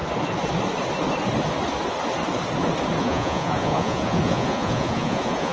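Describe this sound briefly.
Steady rush of a shallow, fast-flowing river running around the waders.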